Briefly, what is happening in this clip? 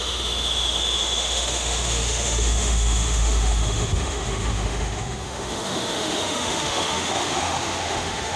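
Live-steam garden-railway train running past: a steady hiss of steam with the low rumble of wagons rolling on the track.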